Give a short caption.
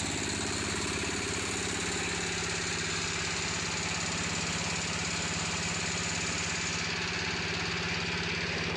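Small stationary single-cylinder diesel engine running steadily with a fast, even chug, driving a 3-ton winch through a belt, worm gearbox and chain drive.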